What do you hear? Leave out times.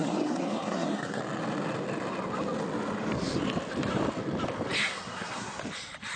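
A cardboard box with a person inside moving fast over an asphalt street, giving a loud, steady rumble from its bottom running on the road surface.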